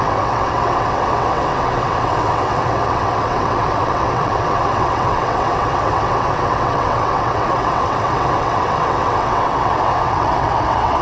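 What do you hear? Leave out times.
Ryobi 370 W bench grinder running with a steady low hum while a diamond dresser is drawn across its aluminium oxide wheel, giving a continuous grinding hiss as the wheel surface is renewed.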